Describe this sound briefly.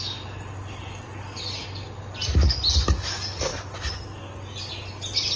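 A hand pressing and shifting a flour tortilla in a nonstick pan.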